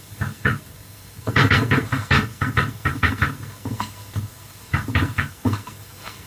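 A pen writing on paper: a run of faint, quick scratching strokes, with a short pause near the middle.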